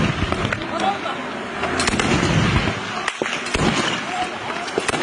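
Gunfire echoing over a town: about a dozen irregular shots, some in quick pairs, cracking from a distance.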